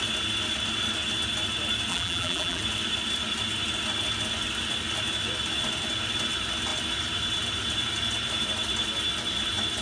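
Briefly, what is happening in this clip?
Kennametal HTS drill cutting into a spinning metal workpiece on an Okuma LB15 CNC lathe under flood coolant: a steady high whine over the even hiss of coolant spray and machine noise.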